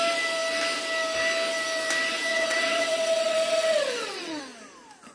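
Small rechargeable handheld vacuum cleaner running with a steady whine and rush of air. About four seconds in it is switched off, and its motor pitch falls as it spins down and fades away.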